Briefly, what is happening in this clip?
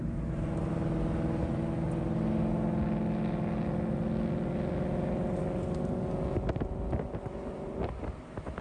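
Sports car engines and exhausts heard from inside a moving car on a twisty mountain road. The engine note climbs as the car accelerates.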